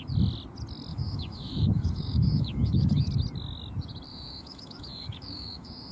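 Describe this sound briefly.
Skylark singing: an unbroken, rapid stream of high, varied warbling chirps. A few low rumbles sound under it.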